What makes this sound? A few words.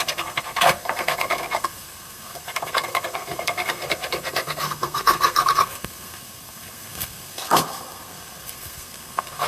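scraping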